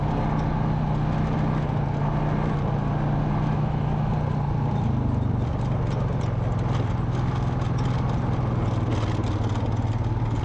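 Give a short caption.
ATV engine running steadily, with scattered knocks and rattles.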